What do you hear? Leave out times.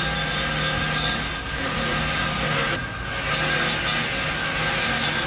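Small metal curling-iron parts pressed against a spinning polishing wheel on a bench motor: a steady motor hum under a rasping rub that breaks off and returns many times as the pieces are pressed, lifted and turned.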